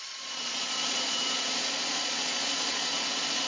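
Cordless drill boring down through two stacked wood blocks. The motor is speeding up at the start, then runs steadily at full speed as the bit cuts through the wood.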